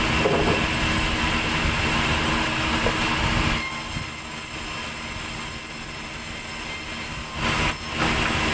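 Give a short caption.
Large vertical sawmill band saw running steadily.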